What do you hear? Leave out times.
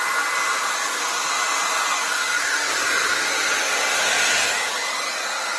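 Handheld hair dryer running on its high setting, blowing a puddle of wet acrylic paint across a canvas: a steady rush of air with a constant whine, swelling and dipping as the dryer is moved about.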